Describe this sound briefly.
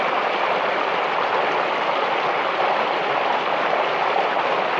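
Small shallow stream flowing and babbling over rocks in a steady, even rush, with water spilling over a snow-covered rock.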